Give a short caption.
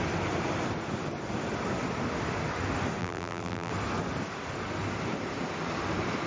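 Steady, loud rushing noise of aircraft on an airport apron beside a parked Boeing 737-800, with a thin high whine running through it.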